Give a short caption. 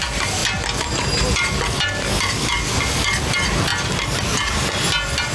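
Metal spatula chopping and scraping an egg omelette on a hot flat griddle, a fast clatter of many quick metal-on-metal strikes: the egg is being chopped into egg keema.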